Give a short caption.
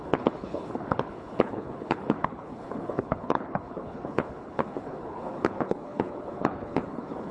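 Aerial firework shells bursting in quick succession: many sharp bangs over continuous crackling.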